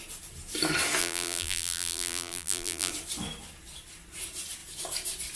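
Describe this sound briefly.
Hands rubbing Proraso pre-shave into a beard and neck, a faint run of short skin-on-skin rubbing strokes.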